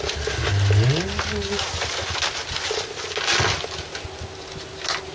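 Hands pressing and smoothing loose compost into a plastic seed tray, with scattered short rustling and scraping strokes. A brief hummed sound from a person rises in pitch about a second in.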